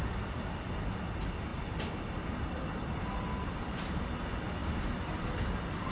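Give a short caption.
A train moving through a railway station: a steady low rumble of wheels on rails.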